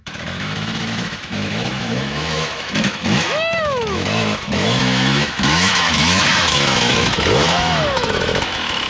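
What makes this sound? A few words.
dirt bike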